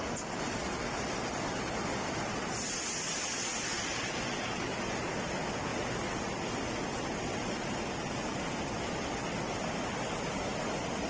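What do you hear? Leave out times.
LC-MBS35 shrink film wrapping machine running: a steady rush of air from its heat tunnel and cooling fans.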